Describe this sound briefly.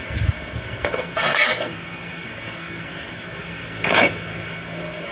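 Metal scooter CVT drive-pulley parts being handled and fitted onto the crankshaft: a couple of soft knocks.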